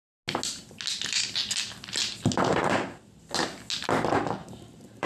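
Small plastic Pidilite paint jars with screw caps clattering and knocking together as they are scooped up and shuffled in the hands, with scrapes against the paper beneath. It starts about half a second in, as a string of uneven clatters, and ends with a quick run of sharp knocks.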